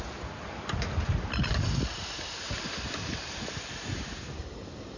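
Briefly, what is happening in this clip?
Knife tapping on a plastic cutting board as garlic is chopped.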